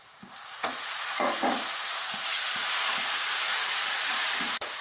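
Water added to hot fried onion-and-spice paste in a wok, sizzling loudly as a steel spatula stirs it, with a few scrapes of the spatula. The sizzle builds about a second in, holds steady and stops abruptly near the end.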